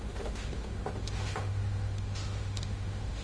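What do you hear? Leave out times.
Irregular small metallic clicks and taps as an Allen key is worked in a set screw on a paintball regulator's metal body, turning the screw in.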